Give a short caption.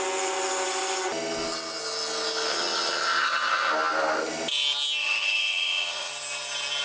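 Wood lathe running with a steady motor hum while a hand-held turning tool scrapes and shaves a spinning lime-wood blank.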